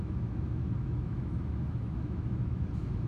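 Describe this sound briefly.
City bus engine running, heard from inside the passenger cabin as a loud, steady low rumble.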